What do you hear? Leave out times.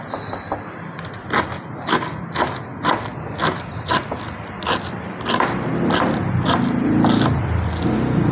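Kitchen knife chopping spring onions on a plastic cutting board.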